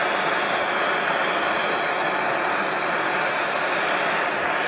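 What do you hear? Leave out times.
MAPP gas hand torch burning with a steady hiss, its flame aimed into a small firebrick forge to bring an O1 tool-steel drill rod up to forging heat.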